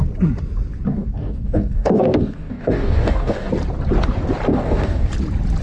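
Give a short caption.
Scattered knocks and clicks around a small fishing boat over a low steady rumble.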